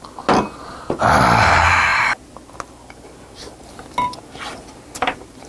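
A sharp knock as a drinking glass is set down on the table, then a loud, breathy exhale of about a second, fading out, after a shot of liquor. Faint chopstick clicks and chewing follow.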